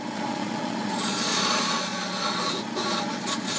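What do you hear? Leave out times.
Electric wood lathe running, with a hand-held turning tool cutting a spinning cherry-wood handle blank.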